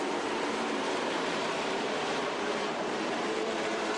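Engines of a pack of dirt-track race trucks running hard at racing speed, several engines blended into one loud, steady drone whose pitches drift as the trucks go around the oval.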